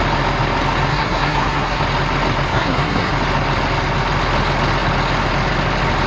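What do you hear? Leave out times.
Cummins L10 inline-six turbo diesel of a 1993 International Eagle 9400 dump truck idling steadily.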